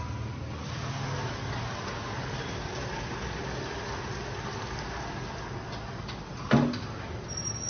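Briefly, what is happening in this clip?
Steady road-vehicle noise: a low engine hum with road hiss.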